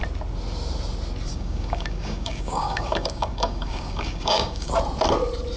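Metal knocks and scraping as a front axle is worked through a motorcycle's wheel hub and fork leg during wheel refitting. Two louder knocks come about four and five seconds in, the second ringing briefly like struck metal.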